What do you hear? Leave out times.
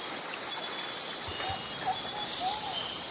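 Insect chorus.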